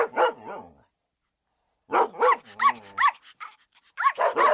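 A dog barking: short, loud barks in three bunches, two at first, about four in the middle and two or three near the end.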